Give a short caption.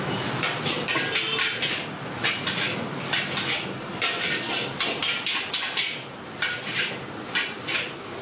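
A metal spatula repeatedly striking and scraping a large wok as noodles are stir-fried.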